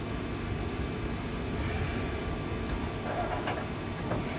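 A 1995 Mori Seiki CL-20A CNC lathe running: a steady mechanical hum with faint whining tones. A higher whine rises briefly about two seconds in, and a few light clicks and knocks come near the end.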